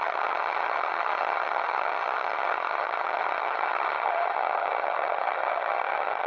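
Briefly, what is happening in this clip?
CB radio receiver hissing with static through its speaker, a steady rushing noise.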